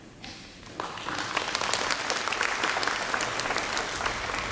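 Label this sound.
applause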